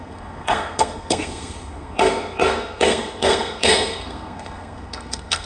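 A hammer striking the timing chain and camshaft sprocket of a Toyota 1.4 VVT-i engine to knock a snapped timing chain off. It lands three lighter blows, then five harder ones about two a second, each ringing briefly, and a few faint taps near the end.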